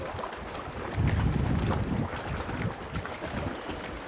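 Wind rumbling on an outdoor microphone, in uneven low gusts that swell about a second in and ease off again.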